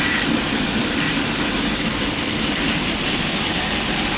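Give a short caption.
Z-scale model trains running on the layout's track.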